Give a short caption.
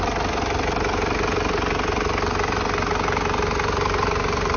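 Toyota Land Cruiser Prado KZJ95's 1KZ-TE 3.0-litre four-cylinder turbo-diesel idling steadily, heard close up with the hood open.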